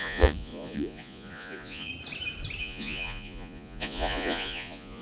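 A small bird calling in a run of short, repeated high chirps, over faint outdoor background noise. There is a single sharp knock about half a second in.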